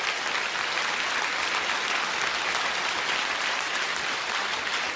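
A congregation applauding steadily: many hands clapping together.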